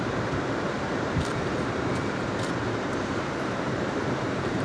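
Steady rumble and hiss of a car's engine and tyres, heard from inside the cabin as it creeps slowly forward.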